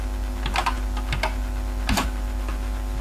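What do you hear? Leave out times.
Typing on an Acorn Electron's keyboard: a few scattered keystrokes.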